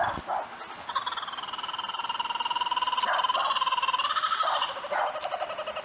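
Laughing kookaburra calling: a few short chuckles, then a long run of rapid laughing that builds to its loudest about four and a half seconds in and trails off into lower chuckling.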